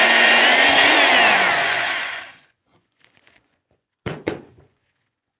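Corded electric drill with a 5/32-inch bit running steadily while boring through two taped layers of paper rocket body tube. About a second in it is released and its whine falls in pitch as the motor spins down. Two short knocks follow near four seconds in.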